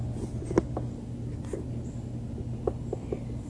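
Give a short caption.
Crinkling and rubbing of a foil tube of silicone sealant being squeezed and worked along a plastic airbox seam, with several light clicks and taps of the plastic box.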